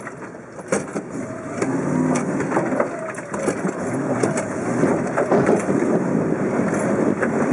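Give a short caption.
V8 Nissan Patrol heard from inside the cabin as it crawls up a rocky off-road climb: the engine runs under load, with frequent knocks and clicks from the tyres over rocks and the body and suspension working.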